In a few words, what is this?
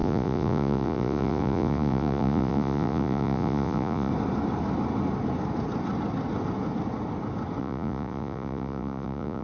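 diesel train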